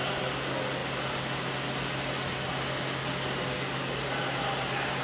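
Hurco VC500i five-axis CNC machining center running a small end mill through a metal part: a steady machine whir and hiss with a constant low hum underneath.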